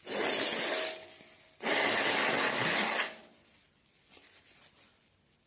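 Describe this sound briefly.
A person blowing their nose into a tissue: two hard blows.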